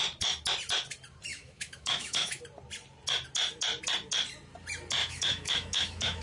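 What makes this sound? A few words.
hammer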